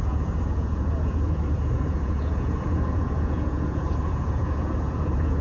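Steady low rumble of street traffic, cars passing on the road.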